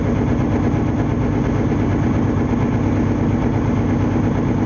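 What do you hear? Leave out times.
Outrigger bangka boat's engine running steadily and loud while the boat is underway, a constant low drone with no change in speed.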